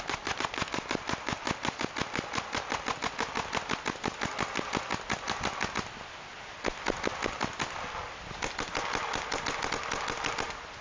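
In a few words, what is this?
paintball marker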